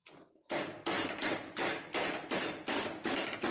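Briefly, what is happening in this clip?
Metal scraper blade chopping chicken against a flat steel dish.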